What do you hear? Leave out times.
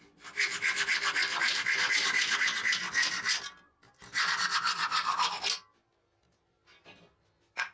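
A hand saw cutting through a wooden block with quick back-and-forth strokes, in several stretches broken by brief silences.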